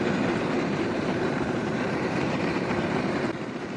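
Homemade tin-can vaporizing liquid-fuel burner running at full flame: a steady rushing roar of vaporized fuel burning, a little quieter near the end.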